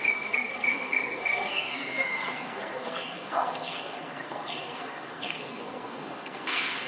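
Insects trilling in a steady high chorus; a second, pulsing trill stops with a short falling glide about two seconds in, followed by a few short falling chirps.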